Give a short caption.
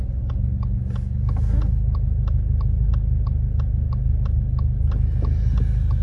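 Car engine running at low speed, heard as a steady low rumble inside the cabin, with the rapid, regular ticking of the turn signal as the car pulls out from a stop sign and turns.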